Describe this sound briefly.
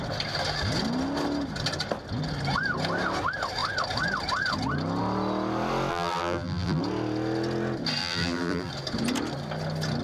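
Off-road race truck's engine revving up and down over and over as it is driven hard over rough desert dirt, heard from on board with rattle and road noise.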